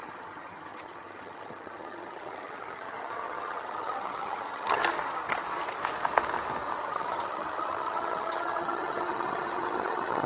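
RadRover fat-tyre electric bike riding: a steady rush of wind and tyre noise on the bike-mounted microphone, with a faint whine from the rear hub motor rising slowly in pitch as the bike picks up speed. A few sharp knocks come from the bike about five and six seconds in.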